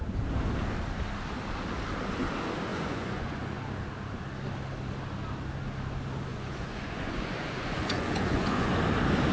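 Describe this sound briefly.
Small waves breaking and washing up a sandy shore, with wind buffeting the microphone.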